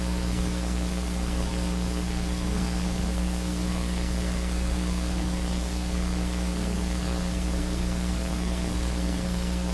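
Steady low electrical mains hum in the recording, with a few faint, wavering voice-like traces far beneath it.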